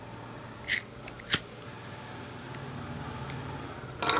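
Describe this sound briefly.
A few light, sharp clicks and clatters from hands handling a beaded bracelet and small tools.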